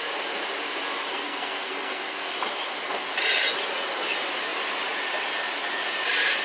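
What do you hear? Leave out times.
Southeastern Class 375 Electrostar electric train running away along the platform: steady noise of wheels on the rails.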